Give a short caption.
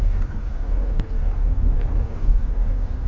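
Steady low rumble of a car's engine and tyres heard from inside the cabin while driving.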